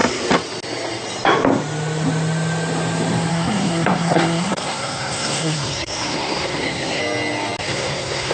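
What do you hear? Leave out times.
Scattered light knocks and taps of a steel rule and square against a hardwood board during marking out, over a steady workshop hiss.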